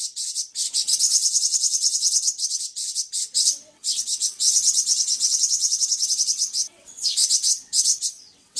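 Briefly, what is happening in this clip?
Flamboyan (golden-headed cisticola) singing.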